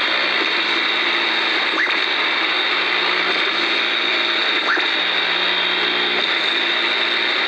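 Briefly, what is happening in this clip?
Loud, steady static and electrical interference from old television sets picked up by an AM radio: a hiss with a low buzz that switches back and forth between two pitches in a steady rhythm, and a few faint crackles.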